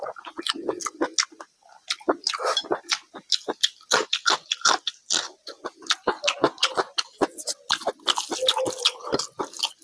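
Close-miked chewing of rice and curry eaten by hand: wet, smacking mouth clicks in quick, irregular succession.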